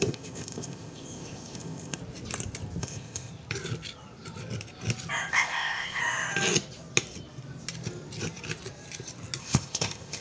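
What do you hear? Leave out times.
Small clicks and scrapes of a steel blade working meat out of a clam shell on paper.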